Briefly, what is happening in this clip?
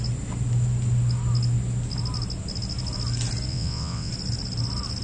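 Insects, crickets by their sound, trilling steadily at a high pitch with short breaks. Beneath them is a louder low hum that swells and fades several times.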